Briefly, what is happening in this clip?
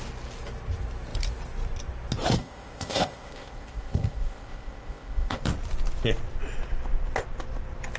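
Cardboard trading-card boxes being handled and set down on a table, giving a scattering of short taps and knocks.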